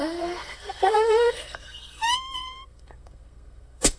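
A man's drawn-out, exasperated moan that trails off, followed by a short rising whimper about a second in and a higher-pitched whine a little past two seconds.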